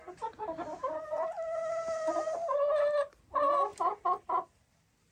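A flock of hens clucking: one drawn-out call of about two seconds, then four short clucks in quick succession.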